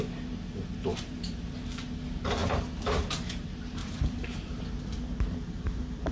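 Scattered light clicks and knocks of hand tools being handled, spread over several seconds above a steady low hum.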